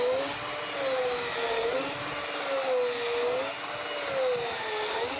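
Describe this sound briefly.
Cordless drill spinning a rotary brush over a snowboard base.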